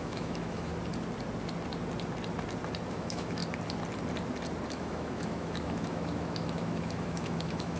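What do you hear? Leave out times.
A cat licking yogurt off a plastic spoon.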